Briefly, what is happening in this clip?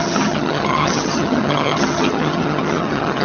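Small narrow-gauge steam locomotive pulling away with a passenger carriage.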